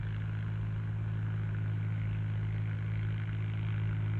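Ford tractor engine running steadily, a low, even drone that does not change in pitch or level.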